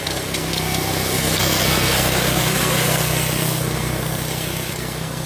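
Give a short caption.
A motor vehicle passes along the road.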